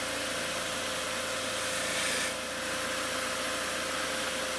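Wood lathe's electric motor running with a steady hum while a hand-held Russian-style lathe knife shaves a spinning wooden spindle. The cut is a continuous hiss that grows louder and brighter from about one and a half to two and a half seconds in. The blade cuts without rattles, pops or squeaks.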